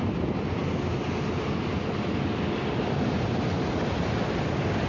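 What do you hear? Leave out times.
Steady wind rushing over the microphone on the deck of a small motor boat under way, with the wash of water along the hull and a low, even engine hum beneath.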